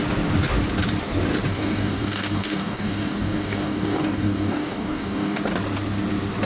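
Light clicks and taps of plastic and metal parts being handled as a children's tricycle's canopy and headrest are fitted and bolted on, with one sharper click near the end, over a steady low hum.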